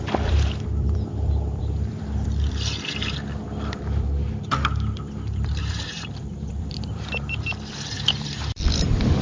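Water lapping and trickling around a float tube, with a few short splashy bursts over a steady low rumble. The sound drops out briefly near the end.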